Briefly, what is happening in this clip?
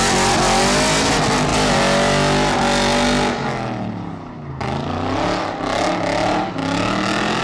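V8 engine of an Opel Commodore drifting in circles, its revs climbing and dropping several times as it holds the slide, over the hiss and squeal of spinning tyres.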